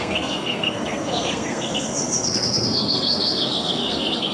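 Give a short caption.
Assorted birds chirping and calling: many short high chirps and several descending whistled call series, over a steady background hiss of ambient noise.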